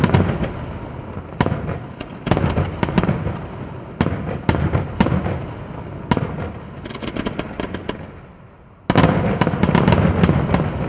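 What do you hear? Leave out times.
Daytime fireworks display.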